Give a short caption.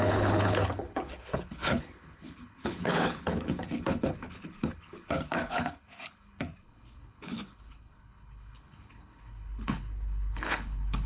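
Knocks and clicks of wood and tools being handled.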